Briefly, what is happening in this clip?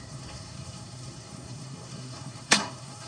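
Thick pea curry (ghugni) simmering faintly in a pan over a steady low hum.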